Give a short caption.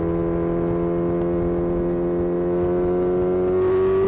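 Honda Hurricane 1000 (CBR1000F) motorcycle's inline-four engine running steadily at highway cruising speed.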